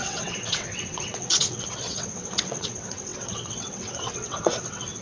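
Close-miked eating sounds: chewing with wet mouth clicks and smacks, the loudest about one and a half seconds in. A faint steady high-pitched whine runs underneath.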